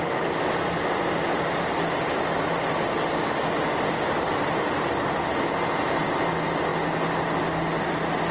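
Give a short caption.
Scania L113CRL single-decker bus heard from inside the saloon while under way: the six-cylinder diesel running steadily with a steady whine from its ZF automatic gearbox over the road rumble.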